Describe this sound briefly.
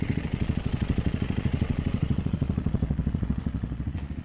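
Honda CRF300L Rally's single-cylinder four-stroke engine idling through a MotoX aftermarket exhaust with its silencer baffle removed.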